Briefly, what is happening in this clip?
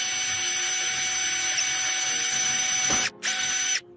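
Electric drill motor whining at steady speed as the bit drills into steel.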